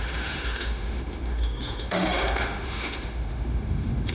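Small metallic clicks and clinks from a serger being handled as its threads are straightened under the presser foot, with one sharper knock about two seconds in.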